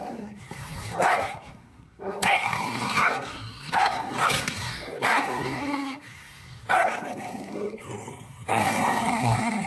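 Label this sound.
dog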